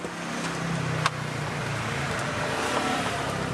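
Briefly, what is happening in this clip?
A stainless-steel roller is rolled back and forth over sticky puffed rice in a metal tray, giving irregular clicks, knocks and crunches as it presses the rice cake flat.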